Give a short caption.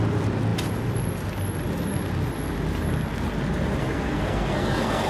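City street traffic: motor vehicles running and passing close by, with a steady low engine rumble and tyre noise.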